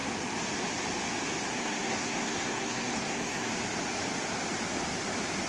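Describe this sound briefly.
A waterfall rushing: a steady, loud wash of falling water with no breaks.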